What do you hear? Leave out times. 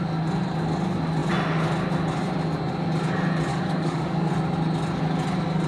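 Grain air-puffing (pop rice) machine running.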